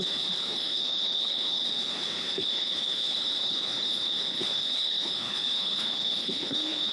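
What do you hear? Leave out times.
Evening insect chorus, mostly crickets: a steady high-pitched trill with a fainter, higher band above it. A few faint clicks and snaps come and go through it.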